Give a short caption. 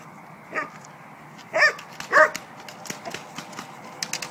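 Dog barking at a protection-training decoy: about twenty sharp barks, mostly in quick pairs.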